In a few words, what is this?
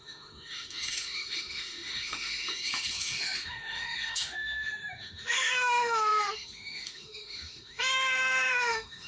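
cat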